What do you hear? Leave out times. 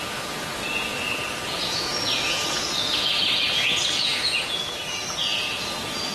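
Songbirds singing faintly.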